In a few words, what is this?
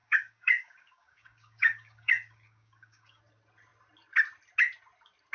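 bulbul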